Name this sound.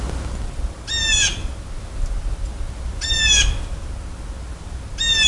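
bird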